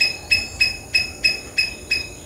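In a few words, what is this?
animal call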